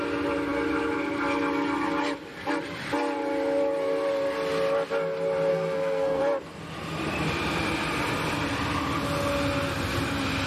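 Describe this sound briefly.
Santa Fe 3751, a 4-8-4 steam locomotive, blowing its chime whistle: a long blast, a short toot.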